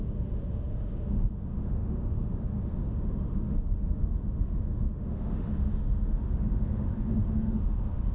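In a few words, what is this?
road noise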